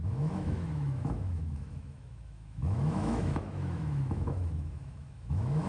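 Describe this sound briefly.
BMW X6 M50, fitted with a race downpipe and straight-piped exhaust, revved repeatedly while standing still: about seven quick throttle blips, each rising sharply and falling back, with the engine running steadily between them.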